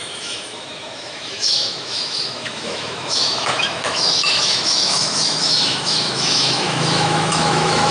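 Metal spoon clinking and scraping against a ceramic rice bowl, with a few sharp clinks around the middle, while small birds chirp repeatedly.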